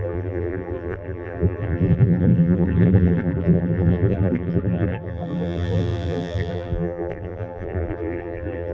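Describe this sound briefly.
Scuba regulator breathing underwater.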